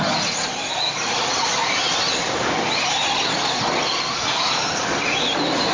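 Electric radio-controlled Traxxas Slash 2WD short-course trucks racing on a dirt track: a steady noise of small motors and tyres on loose dirt.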